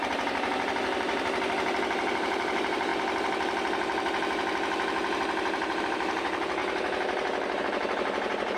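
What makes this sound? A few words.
engine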